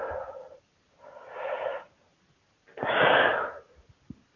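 A woman breathing hard from exertion, in time with a repeated swinging exercise. Three soft breaths come about a second and a half apart.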